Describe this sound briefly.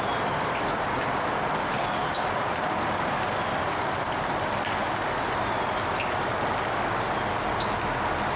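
Steady rain falling, with scattered sharp ticks of drops striking nearby surfaces.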